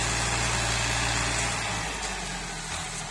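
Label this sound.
tractor engine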